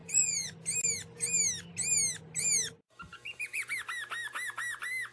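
Puppy whimpering in high, squeaky cries: about six spaced-out cries, then after a short break a quicker run of about a dozen.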